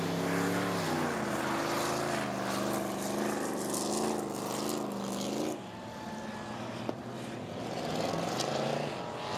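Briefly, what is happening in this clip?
Engines of several ice-racing cars revving up and falling back over and over as they race around the ice track, more than one engine heard at once.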